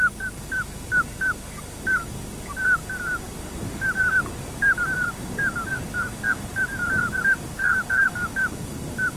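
A flock of ducks calling: many short piping notes, often in quick runs of two to four, over a steady low rumble.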